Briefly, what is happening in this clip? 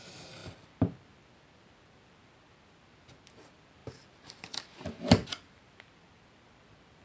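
Hardcover book in a paper dust jacket being handled on a wooden table.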